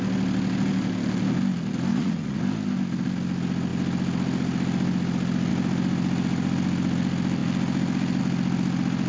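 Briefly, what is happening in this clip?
Engine of a large-scale Extra 330SC model aerobatic plane idling steadily on the ground.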